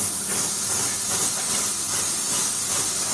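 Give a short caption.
An automatic aerosol actuator and valve assembly machine running steadily. Its vibratory bowl feeders hum and rattle small plastic parts under a constant high hiss, with fast continuous clicking from the feeding and assembly mechanism.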